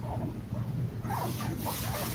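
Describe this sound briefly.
Five-week-old toy poodle puppies whimpering: many short, high cries that slide downward, coming in clusters, over a low steady hum.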